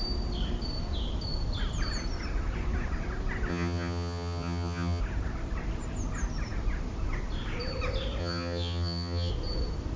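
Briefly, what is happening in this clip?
Woodland birdsong: several small birds calling, with high falling chirps and quick runs of repeated high notes, over a steady low rumble.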